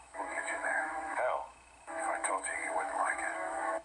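A voice making two long, wavering vocal sounds without words, the first about a second and a half long and the second about two seconds.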